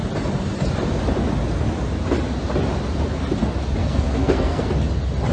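Freight train of autorack cars rolling past close by: a steady rumble of steel wheels on the rails, with a sharp clack of the wheels about every two seconds.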